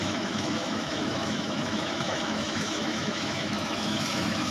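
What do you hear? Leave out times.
Masala-coated fish steaks sizzling steadily as they shallow-fry in hot oil in a pan, with a couple of light knocks from utensils.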